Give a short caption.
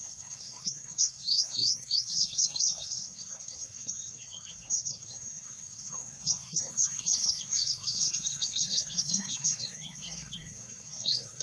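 Sunbird singing: runs of short, high, quick chirps, each sliding downward in pitch. It sings in three bursts, with pauses between them. A steady high insect hiss runs beneath.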